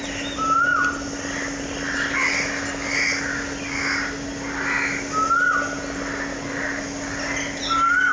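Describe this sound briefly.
Crows cawing on and off.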